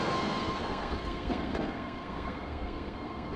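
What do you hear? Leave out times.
A motor scooter passes close by and rides away.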